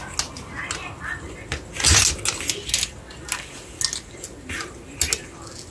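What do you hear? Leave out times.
Small metal clicks and scrapes of pliers and a blade working against a Westclox Baby Ben's brass clock movement, prying at a stiff pressed-on knob.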